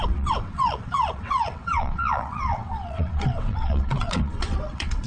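Australian shepherd whining in a rapid run of short yelps, each sliding down in pitch, about three a second. A few sharp clicks come in the last couple of seconds.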